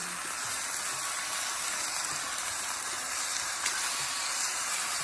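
Mixed vegetables frying in oil in a kadai over an open wood fire: a steady sizzle, with one sharp click about four seconds in.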